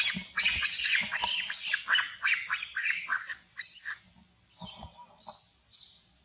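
Long-tailed macaques screaming during a fight: a run of loud, rapid, shrill screeches for about four and a half seconds, then a few shorter squeals that stop about two-thirds of the way through.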